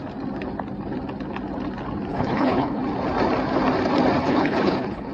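Heavy rain pouring and wind gusting in a severe thunderstorm, the rushing noise swelling about halfway through as a gust picks up, with light ticks of drops striking.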